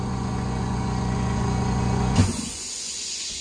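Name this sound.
air compressor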